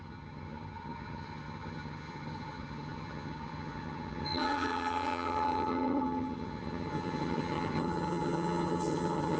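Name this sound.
train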